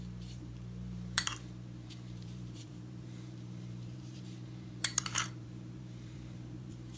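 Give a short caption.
Metal spoon clinking against a small ceramic bowl as coloured sand is scooped out.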